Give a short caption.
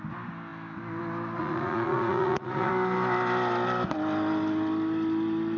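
A rally car's engine driven hard, coming closer and growing louder, with several gear changes.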